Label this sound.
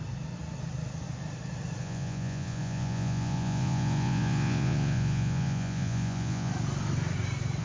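vehicle engine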